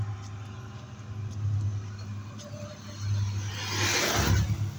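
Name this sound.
vehicle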